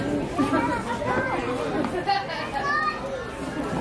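Several voices talking over one another in indistinct chatter, some of them high-pitched.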